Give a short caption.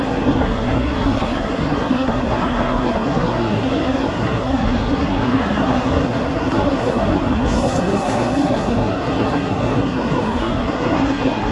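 Double-stack intermodal freight cars rolling past at speed.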